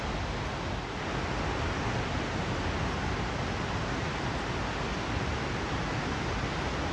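Steady rush of fast-flowing water, easing a little just before the end.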